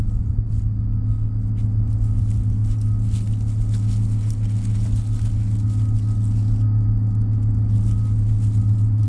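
A loud, steady low hum from a running motor, unchanging in pitch, with a faint higher tone that comes and goes.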